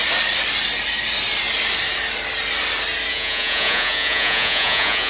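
Chemical Guys foam cannon on a Ryobi electric pressure washer spraying soap foam onto a car's body panels, a steady loud hiss of spray that eases slightly midway.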